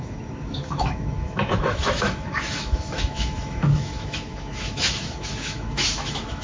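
Kitchen handling noises at a gas stove as oil goes into a wok: a run of light knocks and clinks, then one heavy thump about three and a half seconds in, the loudest sound, followed by a few brief rustles.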